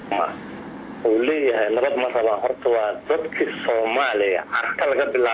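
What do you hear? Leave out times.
Speech only: a man talking steadily.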